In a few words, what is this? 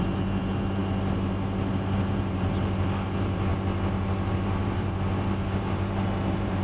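light aircraft engine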